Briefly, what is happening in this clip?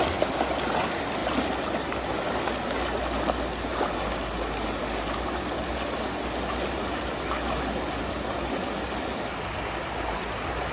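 Shallow river water flowing and rippling over a riffle, a steady rushing wash.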